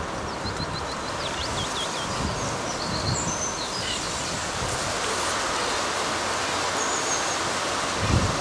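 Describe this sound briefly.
Steady rustling hiss of wind through reeds and grass.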